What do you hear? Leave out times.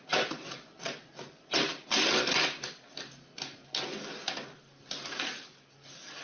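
Inkjet printers running: rapid mechanical clicking and whirring from the print head and paper feed.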